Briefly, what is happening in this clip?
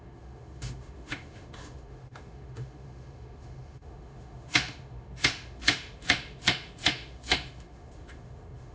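Kitchen knife slicing a cucumber on a wooden cutting board.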